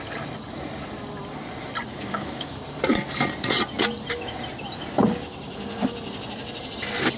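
Sugar syrup poured from a glass jar into a plastic beehive feeder: a faint steady trickle of liquid, then a few sharp clicks and knocks about three to four seconds in.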